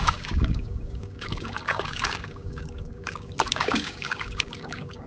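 Irregular small splashes and water trickling as a hooked trout thrashes at the surface, held by hand against the side of a boat.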